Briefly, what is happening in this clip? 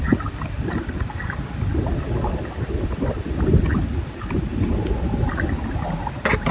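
A Boykin spaniel swimming in a pond, with faint sloshing and paddling sounds over a low wind rumble on the microphone.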